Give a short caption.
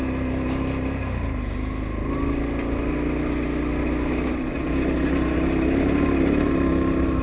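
KTM dual-sport motorcycle engine running on a dirt ride.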